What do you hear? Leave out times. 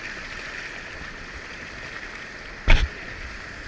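Whitewater rapids rushing and splashing right at a kayak-mounted camera.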